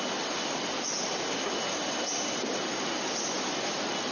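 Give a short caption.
Insects shrilling steadily at a high pitch.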